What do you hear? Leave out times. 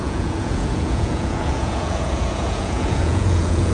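Steady road traffic noise.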